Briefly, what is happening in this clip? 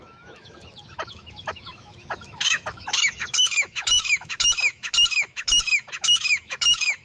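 Grey francolin calling.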